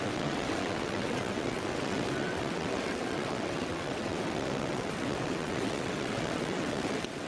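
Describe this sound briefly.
River rapids and whitewater below a dam spillway at high water, rushing in one steady, even wash of noise.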